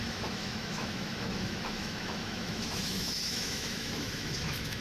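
Steady low hum inside an electric commuter train carriage, with a brief soft hiss about three seconds in.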